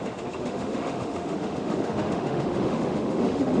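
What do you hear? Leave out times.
Two narrow-gauge steam locomotives, one of them Hunslet-built 'Jack Lane', passing close with a train of carriages.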